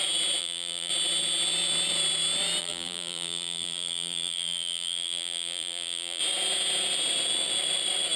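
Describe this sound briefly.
FPV quadcopter's electric motors and propellers, heard from the camera on the copter itself.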